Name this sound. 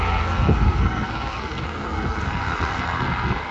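helicopter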